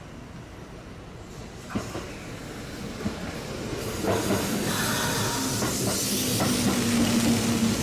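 Kintetsu 2000 series electric train running into the platform close by: after a couple of sharp clicks, its noise grows about three and a half seconds in, with wheels clacking over rail joints, a hiss and a steady hum.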